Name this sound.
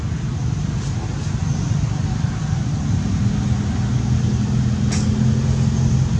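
engine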